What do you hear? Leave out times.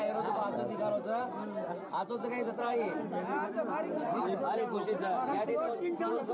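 Several people talking at once: overlapping group chatter, with no single clear voice.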